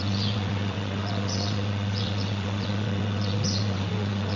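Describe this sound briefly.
Outdoor ambience: small birds chirping briefly and often in the background over a steady low hum.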